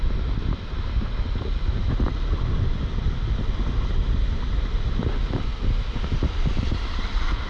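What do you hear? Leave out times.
Ocean surf breaking and washing up a shallow sandy beach as foam, under heavy wind buffeting on the microphone.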